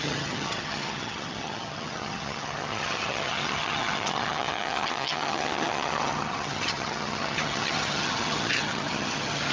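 A car passing close by a moving bicycle, its tyre and engine noise swelling to loudest about five seconds in, over the steady road noise of riding.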